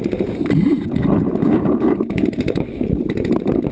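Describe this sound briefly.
Paintball markers firing in scattered pops.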